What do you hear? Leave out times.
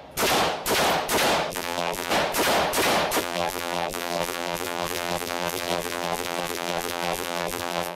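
Polish AK-47 underfolder rifle in 7.62x39 firing in an indoor range: a couple of single shots.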